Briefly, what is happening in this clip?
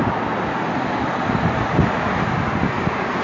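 Road traffic passing close by.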